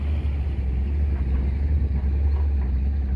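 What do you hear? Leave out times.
Heavy diesel engine of a Cat 320 hydraulic excavator running under load as it digs and loads a dump truck.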